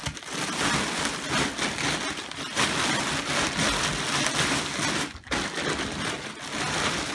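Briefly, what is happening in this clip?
Thin plastic vacuum storage bag crinkling and rustling as it is unsealed and the compressed plush toy inside expands and is pulled out.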